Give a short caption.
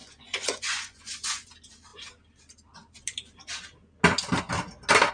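Kitchen utensils and containers being handled.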